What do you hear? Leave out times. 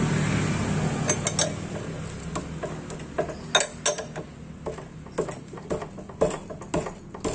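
Metal wrench clinking and clicking on the scooter's front axle nut as it is tightened, in a string of short, irregular clicks and knocks.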